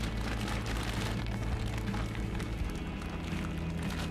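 Plastic zip-top bag crinkling and rustling as it is gripped and lifted, with a dense run of small crackles.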